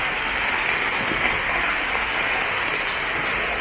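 Steady rain, an even hiss of drops falling and splashing on hard wet paving.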